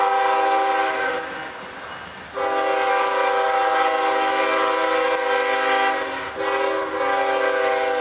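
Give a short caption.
Diesel freight locomotive's air horn sounding a chord of several notes in four long blasts for a grade crossing as the train approaches; the last two blasts come almost back to back. The train's running noise is heard between blasts.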